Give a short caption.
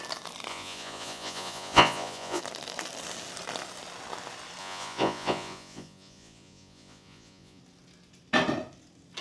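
Eggs frying in a pan, a steady sizzle.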